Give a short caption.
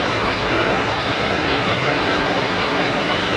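Steady rushing of a mountain river, an even, unbroken roar of flowing water.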